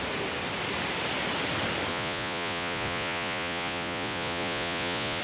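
Steady rush of flowing water, an even, unbroken noise.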